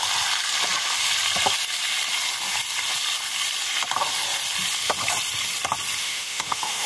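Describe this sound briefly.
Pieces of meat sizzling as they fry in a metal wok, with a metal ladle scraping and stirring through the pan.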